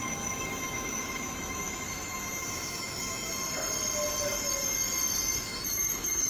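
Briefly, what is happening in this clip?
LNER Azuma train running in along the platform and slowing to a stop, with high brake and wheel squeal and a whine that falls in pitch as it slows.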